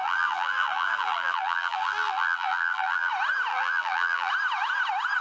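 Police car siren in fast yelp mode, its tone sweeping rapidly up and down about three to four times a second.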